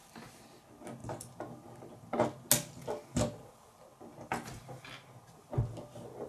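K'nex plastic parts clicking and knocking as hands fit and adjust pieces on a small gear-and-axle model, in irregular sharp clicks, the loudest about two seconds in.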